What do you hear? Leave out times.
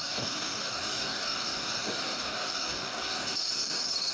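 Tram-stop ambience: steady wind rush on the microphone with faint voices while a Tatra T3 tram stands at the platform.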